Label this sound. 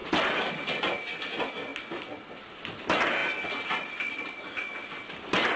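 kick impact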